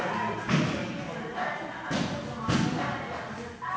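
Basketball bouncing on a wooden indoor court floor: a few hard thumps at irregular intervals during play.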